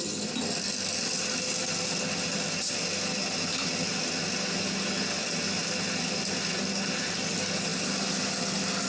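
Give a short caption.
Ceiling-fan coil winding machine running steadily with an even motor hum as it winds copper wire onto a fan stator.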